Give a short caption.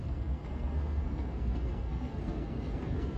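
R142 subway train rumbling along the track.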